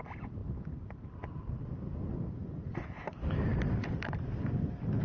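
Wind buffeting the microphone: a low rumbling noise that grows louder a little under three and a half seconds in.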